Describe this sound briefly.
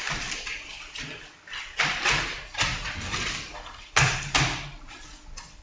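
Papers and objects being handled on a table: rustling with a series of knocks and thuds.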